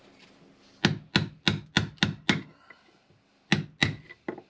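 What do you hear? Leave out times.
Hammer blows on a tool set against an old skin fitting in a wooden boat hull, knocking the through-hull fitting loose. A few soft knocks come first.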